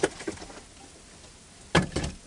Sněžné, Vysočina, Czech Republic - chopping wood in the shed
The recording is from the house, where originally lived tailor and adventurer Adolf Zelený (since start of 20th century). Now, the house belong the family Pfann, because this family - especially Květoslava Pfannová and his husband Jaroslav - helped this man in the last decades and in the end of his life (in 1988), they care of him. Family Pfann lived in the house next door, and the head of family, Jaroslav, was a evangelic pastor in this village.
Because Adolf Zelený, this peculiar, strange, but really good man, had no more children, wife or siblings, he hand over his small house to the Pfann family.
Květoslava Pfannová was last of four children of the Antonín and Anna Balabán. Antonín was born in village Křídla, 15 km from village Sněžné. But because hwe was a evangelic pastor too, he was moving a lot of times in his life, and Květoslava was born in village Boratín (today on Ukraine), where this family lived 15 years, before the second world war.
Jihovýchod, Česká republika, 10 February 2020